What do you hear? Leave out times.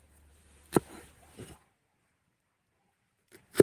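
Large knife chopping red onions on a wooden stump chopping block.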